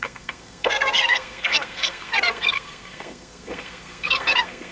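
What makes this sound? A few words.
answering machine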